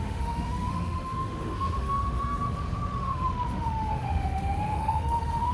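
A siren wailing: a single tone that slowly rises, falls back about four seconds in, and rises again, over a low rumble.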